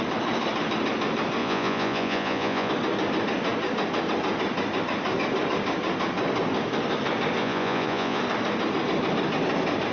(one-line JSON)
{"title": "Ave, New York, NY, USA - Loud construction site on 5th Ave", "date": "2022-04-05 11:20:00", "description": "Loud construction site on 5th Avenue.", "latitude": "40.75", "longitude": "-73.98", "altitude": "26", "timezone": "America/New_York"}